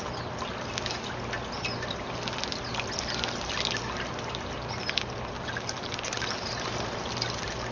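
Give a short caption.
Garden fountain water trickling and splashing steadily into a porcelain bird-bath bowl, recirculated by a pump.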